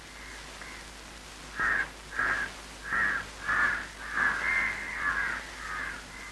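A crow cawing repeatedly: a run of short calls roughly every two-thirds of a second, faint at first, louder from about one and a half seconds in, then tapering off near the end.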